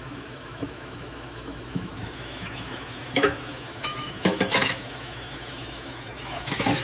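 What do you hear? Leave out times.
Chicken and pepper fajitas sizzling in a frying pan, with clinks and scrapes of a utensil against the pan and dishes.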